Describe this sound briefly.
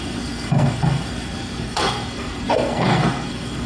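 A metal utensil knocking and scraping in a stainless steel saucepan of mashed potatoes: two sharp clinks and a few duller knocks, over a faint steady sizzle from a frying pan.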